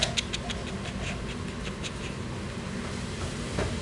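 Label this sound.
puppy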